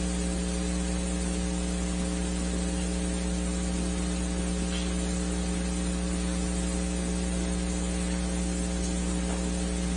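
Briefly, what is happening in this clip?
Steady electrical mains hum with a stack of overtones, unbroken throughout.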